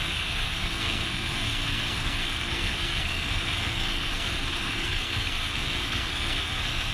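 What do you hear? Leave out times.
Motorcycle engine running steadily while riding along the road.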